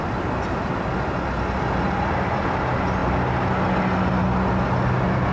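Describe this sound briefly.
Steady outdoor background noise with the low hum of distant vehicles.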